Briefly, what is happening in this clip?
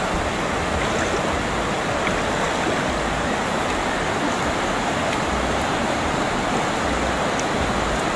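Steady rain falling on a car and wet pavement, with a few light taps scattered through it.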